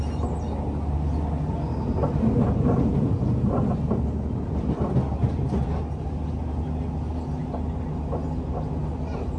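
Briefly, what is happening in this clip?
Siemens C651 MRT train running, heard from inside the passenger car: a steady rumble of wheels and running gear with a constant hum.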